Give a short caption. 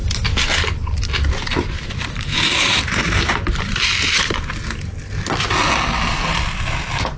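Plastic seasoning sachets and the foil lids of instant noodle cups crinkling and tearing in a series of bursts as they are opened and handled.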